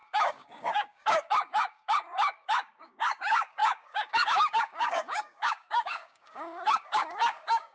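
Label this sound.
dog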